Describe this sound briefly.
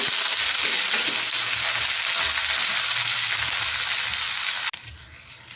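Bean sprouts sizzling in a hot stainless-steel wok.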